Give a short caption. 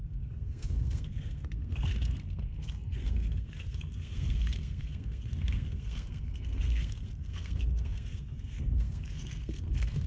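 Boat engine running with a steady low rumble, over a busy crackling and clinking of a heaped catch of mantis shrimp, shells and starfish being handled on deck.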